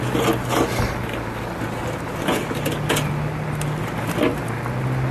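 Scattered light clicks and knocks of bowls, pans and utensils being handled during food preparation, over a steady low hum.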